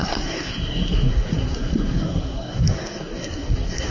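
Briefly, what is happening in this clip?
Irregular low rumbling with scattered knocks and rustles: wind and clothing rubbing on a chest-mounted camera's microphone while fish are handled and unhooked on the ice.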